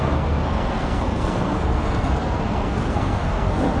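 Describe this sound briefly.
Steady city street noise: road traffic rumbling without a break.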